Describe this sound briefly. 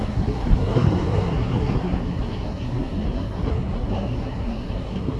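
Wind buffeting the microphone of a bicycle-mounted camera while riding, mixed with the bicycle's tyres rolling over a loose gravel track; a steady, rough rumble that rises and falls with the gusts.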